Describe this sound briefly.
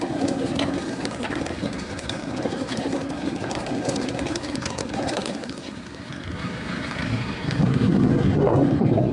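Many racing pigeons cooing together inside a sealed transport container, a steady low mass of coos with scattered clicks and taps.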